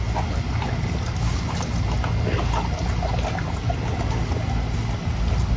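XL American bully dogs chewing raw chicken: scattered wet crunches and clicks, with a sharper snap near the end. A steady low rumble lies underneath.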